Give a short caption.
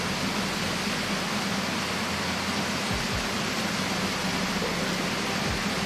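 Steady, unbroken rushing of water, even in level throughout.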